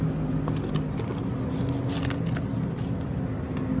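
A motor vehicle engine running steadily in the background, with a low even hum. About two seconds in come a few short crinkles and clicks from the foil fertilizer packet being handled and scooped with a plastic spoon.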